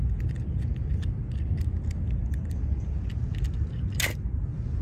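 Die-cast metal toy cars clicking and clinking as they are handled and put into a plastic basket, with one louder clack about three and a half seconds in, over a low steady rumble.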